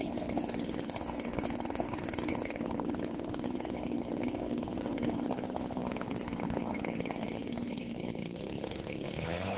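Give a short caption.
Petrol pole saw (long-reach pruning chainsaw) with a small gasoline engine and chain bar, cutting branches.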